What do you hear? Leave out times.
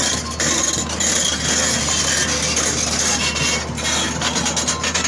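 JCB tracked excavator running and moving: a steady low engine hum under dense rasping, clattering noise from its tracks and machinery.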